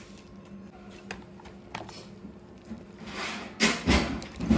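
Handling of takeaway food boxes and their plastic wrapping: light clicks, then rustling and a few sharp knocks near the end, over a low steady hum.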